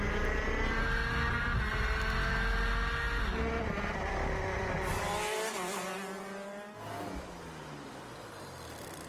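Racing kart's two-stroke engine running hard at high revs. About five and a half seconds in it becomes quieter and its pitch falls as the kart slows.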